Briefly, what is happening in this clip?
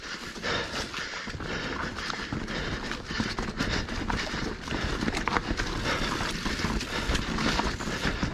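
Specialized Stumpjumper Evo Alloy mountain bike ridden fast downhill over rocks, roots and leaves. Tyres on the dirt, with constant rattling and knocking from the bike and wind noise on the microphone.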